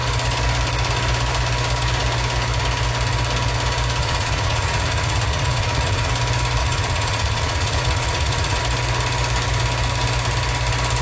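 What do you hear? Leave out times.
An 8mm film projector running: the steady, fast mechanical clatter of its film-advance mechanism, unchanging throughout, with a faint steady high tone.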